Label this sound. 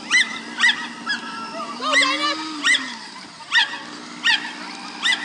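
dog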